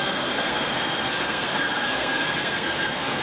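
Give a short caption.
Aircraft engine running loudly: a broad roar with a steady high whine over it.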